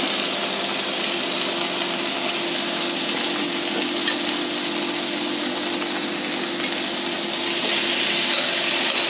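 Paneer stuffing sizzling steadily in oil in a steel kadai. About seven seconds in it gets louder as a metal masher presses and scrapes the mixture against the pan.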